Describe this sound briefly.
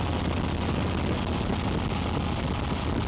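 Motorcycle engine running steadily at cruising speed, heard onboard the moving bike, under a constant rush of wind and road noise on the microphone.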